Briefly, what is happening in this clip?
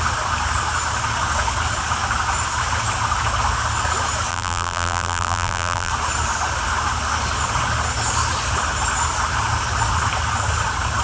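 Steady insect chorus in summer woods, a continuous even buzz, over a low steady rumble.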